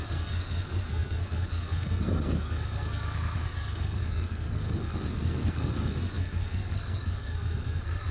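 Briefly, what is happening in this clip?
Honda VFR Interceptor motorcycle's V4 engine running as the bike rolls slowly over grass.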